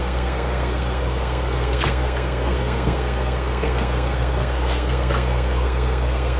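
A few sharp metallic clicks from a small adjustable wrench working the bolts on a blower fan's bearing mount, the loudest about one and a half seconds in and another about four and a half seconds in, over a steady low hum.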